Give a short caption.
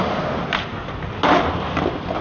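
Skateboard on concrete: wheels rolling.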